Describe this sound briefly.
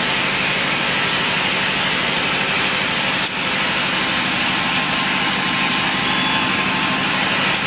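EMCO Maier Emcoturn 325 II CNC lathe machining stainless bar: a steady spray of coolant against the enclosure window over the hum of the running machine.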